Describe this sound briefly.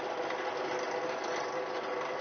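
Benchtop drill press running with a steady hum, its large metal-cutting twist bit boring into a block of wood.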